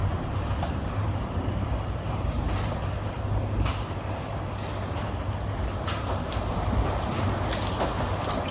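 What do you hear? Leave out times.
Hailstorm: a steady hiss of heavy rain with many scattered sharp ticks of hailstones striking, over a low steady rumble.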